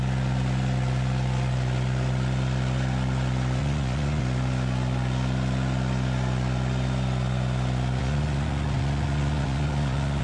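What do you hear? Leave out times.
New Holland 3630 tractor's diesel engine running at a steady speed, with no change in pitch or level.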